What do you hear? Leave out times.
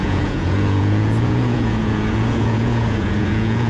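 Bajaj Pulsar 180's single-cylinder engine running as the motorcycle rides along a rough dirt trail, its note rising and falling with the throttle, under steady wind and tyre noise.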